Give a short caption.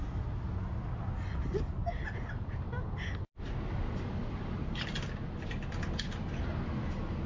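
Steady low rumble of an idling diesel semi truck.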